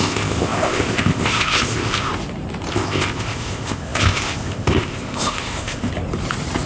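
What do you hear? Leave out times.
Zipper of a soft shoulder bag being pulled open, with scraping and rustling as hands work the bag's lid open.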